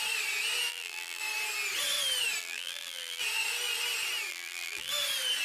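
Nano Tornado ducted-fan drone's motors whining as it flies, the pitch wavering up and down as the motors adjust. Twice, about two seconds in and near the end, a knock as it bounces off a wall, each followed by a swing up in pitch.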